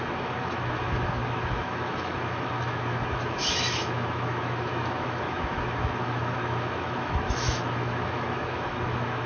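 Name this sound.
servo motor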